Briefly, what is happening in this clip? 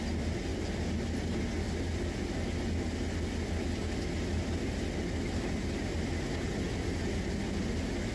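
Multicrop thresher running steadily: a continuous loud mechanical drone with a strong low hum underneath.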